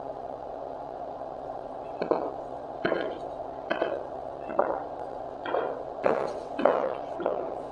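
Footsteps of heeled shoes on a hard floor: sharp, evenly spaced strikes starting about one and a half seconds in, about one a second at first and coming closer together near the end. A steady low hum runs beneath them.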